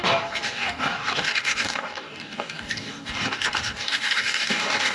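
A sharp double knock as a wooden board is lifted off a folding workbench, then faint scraping and rustling with footsteps on gravel.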